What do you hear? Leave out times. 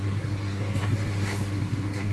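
Steady low kitchen hum and hiss under a wok of chicken and mushrooms simmering in sauce.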